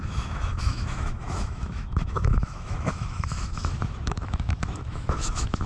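Tall grass and weeds rustling and crackling against legs and the camera while walking through them, with a dense run of irregular snaps and a heavier footstep thud about two seconds in. It cuts off suddenly near the end.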